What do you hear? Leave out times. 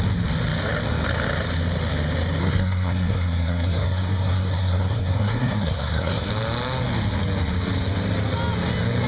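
Many compact-car engines revving and running in a demolition derby, their pitch rising and falling as the cars accelerate and ram one another, with voices mixed in.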